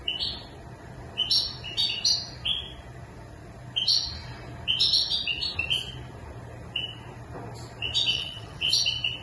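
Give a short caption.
Caged European goldfinch of the large 'major' race singing: a long run of short, high twittering phrases with brief pauses between them.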